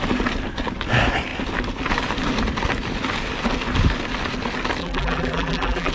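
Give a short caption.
Mountain bike tyres rolling over rocky dirt singletrack: a steady noise full of small clicks from grit and stones, with a constant low rumble and a few sharper knocks as the bike jolts over rocks.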